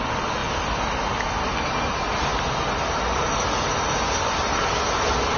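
Electric-hauled freight train approaching: a steady rumble of wheels on the rails, slowly growing, with a constant high hiss over it.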